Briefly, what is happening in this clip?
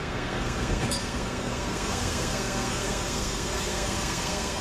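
Singapore MRT train standing at a station platform, its equipment giving a steady low hum.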